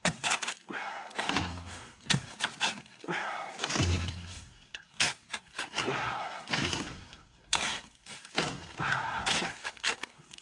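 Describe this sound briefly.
Steel shovel scraping and chopping into rocky, gravelly soil and dumping it over corrugated plastic drain pipe: a rapid, uneven run of gritty scrapes and knocks. Heavy huffing and puffing of the person digging is close to the microphone.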